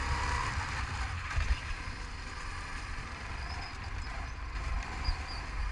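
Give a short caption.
Go-kart engine running under throttle, its pitch rising and falling again and again as the kart speeds up and slows for the corners, over a strong low rumble.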